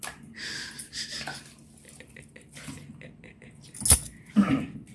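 Scraping and rustling of a hand mixing cooked rice on a steel plate, with small ticks against the metal and one sharp clink of the plate a little after four seconds in.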